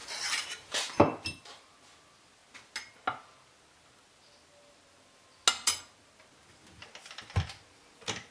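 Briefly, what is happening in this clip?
Portable band saw running through a steel flat bar.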